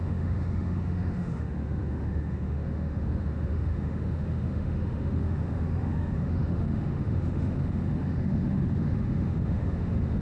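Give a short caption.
Small motorcycle engine running steadily while riding, with a steady drone and road and wind noise.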